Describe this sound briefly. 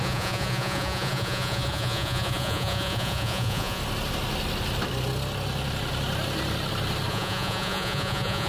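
Diesel farm tractor engines running steadily as a low drone while the tractors work through a flooded, muddy field.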